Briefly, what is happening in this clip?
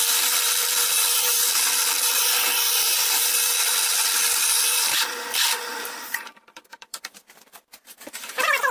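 Drill press spinning a wooden blank while a chisel cuts into it as a makeshift lathe: a steady scraping hiss of the cutting over the motor's hum.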